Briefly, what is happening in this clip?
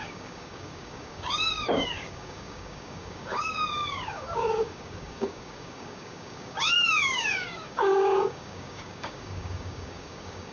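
A kitten meowing repeatedly.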